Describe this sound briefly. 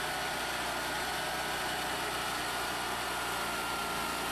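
A Kohler 27 horsepower Command Pro V-twin gas engine on a Carlton SP4012 stump grinder runs steadily. A pitched whine that wavers slightly rides on top of the engine noise.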